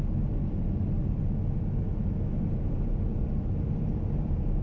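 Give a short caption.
Diesel engine and road noise inside the cab of a Peterbilt rollback tow truck driving at highway speed.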